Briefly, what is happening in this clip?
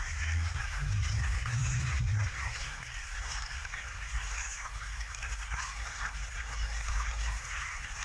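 Small woodland stream running steadily over a low step in a little cascade.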